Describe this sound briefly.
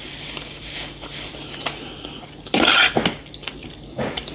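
Someone eating from a plastic tub with a metal spoon: the spoon clinks and scrapes against the tub in irregular clusters, with slurping and chewing between.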